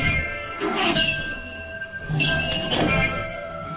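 Bells rung full-circle on ropes, struck one after another so that each bell's note hangs on and overlaps the next; a fresh strike comes about every second.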